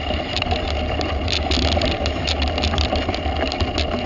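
Mountain bike climbing a loose gravel dirt track: knobby tyres crunching over stones with irregular clicks and rattles from the bike, over a steady low rumble.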